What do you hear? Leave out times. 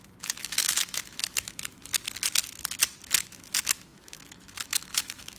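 A 3x3 speedcube being turned fast.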